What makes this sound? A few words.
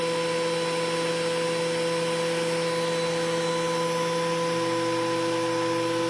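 thickness planer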